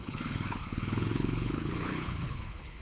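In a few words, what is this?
engine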